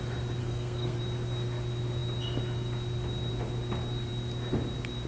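Steady electrical mains hum from a powered building, with a thin high-pitched whine held over it and a few faint scattered ticks and taps.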